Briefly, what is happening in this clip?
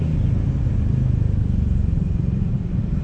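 City street traffic: motorcycle and car engines running past, with a steady low rumble throughout.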